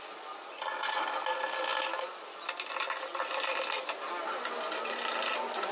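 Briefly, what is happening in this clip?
Scattered light clinks and sharp clicks of small hard objects, a dozen or so spread irregularly, with a thin hiss between them.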